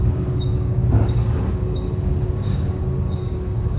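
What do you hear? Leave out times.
Volvo B9TL double-decker bus's diesel engine and drivetrain running as the bus drives, heard from inside the lower deck.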